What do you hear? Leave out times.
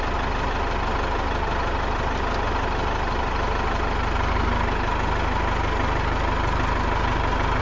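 Mahindra compact tractor's diesel engine running steadily.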